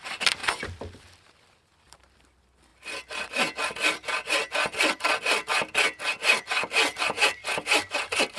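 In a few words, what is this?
bow saw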